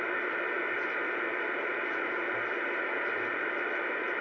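Bearcat CB radio on AM channel 28 giving a steady hiss of static from its speaker, with no station coming through: the signal meter sits at its lowest bar.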